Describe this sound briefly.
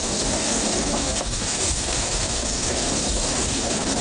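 Steam-hauled train running steadily behind BR Standard Class 7 'Britannia' Pacific 70013, heard from the coach behind the locomotive: a continuous rumble from the carriage wheels, with a clickety-clack over the rail joints.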